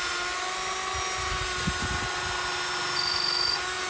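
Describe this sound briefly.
Power drill running steadily as it bores a hole through a wooden gate post for a through-bolt gate hinge.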